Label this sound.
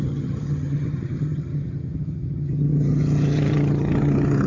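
car engine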